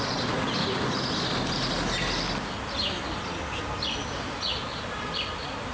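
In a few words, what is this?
traffic and birds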